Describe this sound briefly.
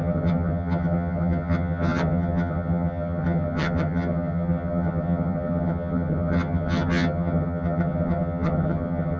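Riding noise picked up by a camera mounted on a moving bicycle: a steady hum of wind and tyre/road vibration, with frequent sharp clicks and knocks as the mount rattles over bumps in the road.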